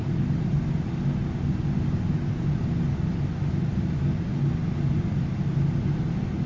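Steady low background hum with no breaks or distinct events.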